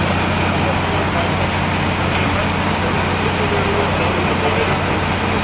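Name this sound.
vehicle engine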